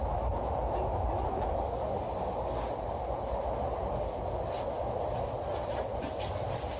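Outdoor ambience: a steady background hiss with a faint high chirp repeating about twice a second. From about halfway in come soft clicks as a saddled horse walks on the sand footing of the pen.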